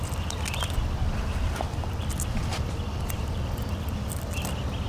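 Raw whole shrimp being peeled by hand: scattered faint clicks and crackles as the shells snap off, over a low steady background.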